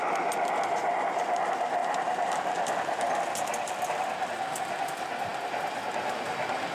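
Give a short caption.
Gauge 1 model steam locomotive pulling away.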